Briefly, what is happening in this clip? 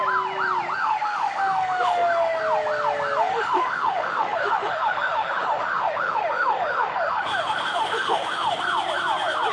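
Emergency vehicle siren.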